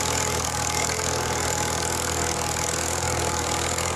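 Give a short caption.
Fordson New Performance Super Major's four-cylinder diesel engine running steadily under load while pulling a plough.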